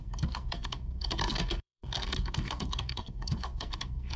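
Keyboard typing: rapid, irregular key clicks, broken by a brief silence about one and a half seconds in.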